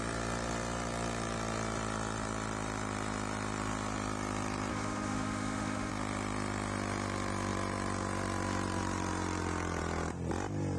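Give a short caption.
Kuba Cross motorcycle engine held at steady high revs, as for a rear-tyre burnout.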